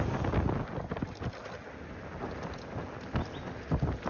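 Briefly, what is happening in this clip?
Wind buffeting the microphone of a camera carried on a moving bicycle, a heavy fluctuating rumble, with motor traffic on the road.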